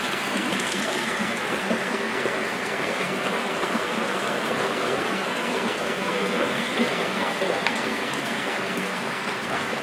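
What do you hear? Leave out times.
Water splashing and trickling steadily into a koi pond, with a few small splashes here and there.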